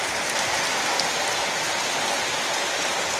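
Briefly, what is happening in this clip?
Heavy rain falling steadily on trees, leaves and muddy ground, a dense even hiss.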